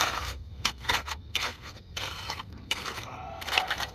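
Hand clam rake scraping and crunching through wet, gravelly mud and shell grit in a series of short strokes, digging out a clam hole to turn up manila clams.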